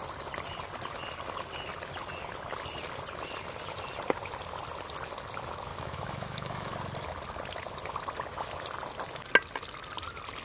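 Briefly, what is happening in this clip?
Pomfret curry simmering in a metal pot over a wood fire, with a steady wet bubbling.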